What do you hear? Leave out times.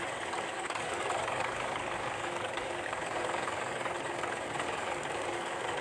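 Homemade toy tractor's small motor and plastic gear train running as it drives along.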